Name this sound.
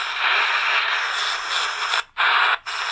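radio static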